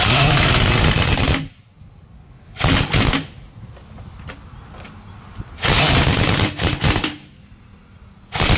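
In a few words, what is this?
impact wrench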